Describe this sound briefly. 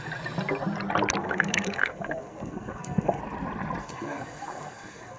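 Scuba breathing underwater.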